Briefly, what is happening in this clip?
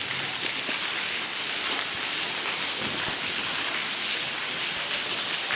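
Water dripping and trickling from the roof of a wet railway tunnel: a steady rain-like patter, with a few single drips standing out.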